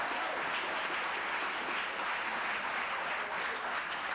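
Audience applauding: a steady, dense spatter of many hands clapping that begins to die down near the end.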